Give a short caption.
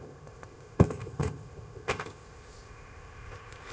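A few sharp knocks and clunks from a nail gun and its packaging being handled.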